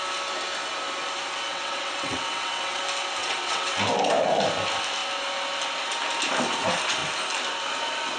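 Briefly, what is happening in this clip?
Roomba robot vacuum running with a steady motor-and-brush hum, broken several times by short, louder low sounds.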